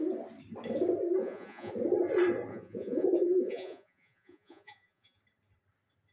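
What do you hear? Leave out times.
Pigeons cooing.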